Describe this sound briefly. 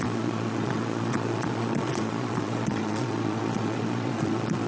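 Light, irregular taps and clicks of handwriting on a tablet touchscreen, over a steady low hum.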